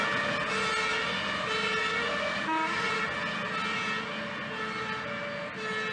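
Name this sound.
fire engine siren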